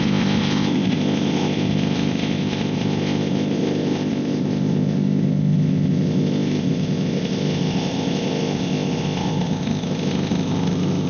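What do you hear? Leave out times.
The 10 hp Briggs & Stratton single-cylinder engine of a 1980 Montgomery Ward lawn tractor, running steadily while the tractor is driven. It exhausts through a muffler with a small hole in it.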